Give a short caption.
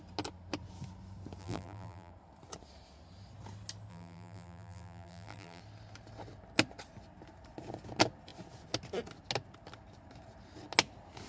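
Scattered clicks, knocks and scraping of a screwdriver and hard plastic trim as a Mercedes W124 dashboard speaker grille and its trim strip are fitted and pressed into place.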